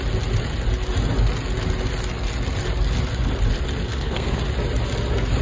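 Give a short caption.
Steady low rumble of a car driving, heard from inside the cabin, with heavy rain hissing on the body and windscreen.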